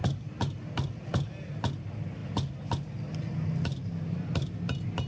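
Butcher's cleaver chopping boneless beef on a wooden chopping block: a rapid run of sharp knocks, about two a second, over a steady low hum.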